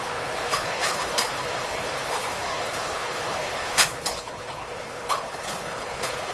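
Hush puppies deep-frying in a skillet of hot oil as they brown: a steady sizzle with sharp pops and crackles scattered through it. The loudest pop comes about four seconds in.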